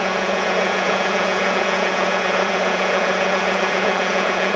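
Metal-cutting engine lathe running under power feed, a carbide insert with a chip breaker turning a large workpiece: a steady drive hum with one held tone under the hiss of the cut.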